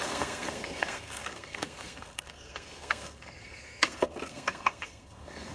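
Mainsail cloth rustling and crinkling as it is handled at the mast, then a run of sharp clicks and light knocks as the sail slides are worked out through the gate of the aluminium mast track.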